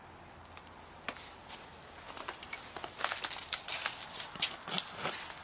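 Dry, irregular crackling and rustling of something being handled: a few scattered clicks at first, becoming dense from about three seconds in.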